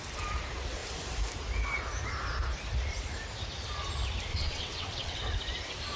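Outdoor ambience: faint bird chirps scattered through a low, fluctuating rumble of wind on the microphone.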